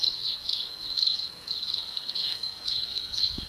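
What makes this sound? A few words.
insect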